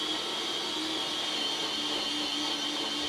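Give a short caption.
A small motor whirring steadily, with a constant low hum and a high whine.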